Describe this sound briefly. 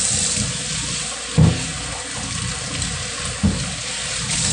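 Kitchen faucet running steadily into a stainless steel sink as dishes and a plastic cutting board are rinsed under the stream, with a few sharp knocks of items handled against the sink.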